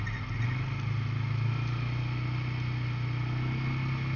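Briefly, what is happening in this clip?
Quad bike (ATV) engine running close by at a steady cruising speed.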